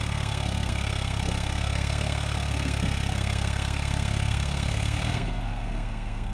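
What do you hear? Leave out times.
Diesel engine of a Swaraj tractor running steadily as it slowly pulls a trolley loaded with soil.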